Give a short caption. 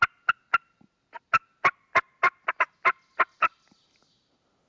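Hen turkey yelping blown on a mouth diaphragm call.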